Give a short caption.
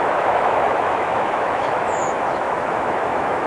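Sea surf breaking on the shore, heard as a steady, even wash of noise.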